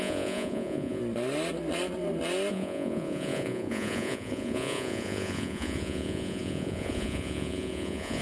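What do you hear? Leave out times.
Demolition-derby mini truck's engine, heard from inside its cab, revving up and down over and over.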